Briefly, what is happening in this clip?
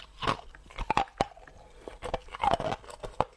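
Hard ice being bitten and chewed, close to a clip-on microphone: a continuous run of sharp cracks and crunches as the ice breaks between the teeth.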